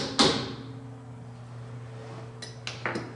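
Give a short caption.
Hammer blows on a steel driver, tapping a balancer shaft bushing into its bore in a cast iron Kubota engine block.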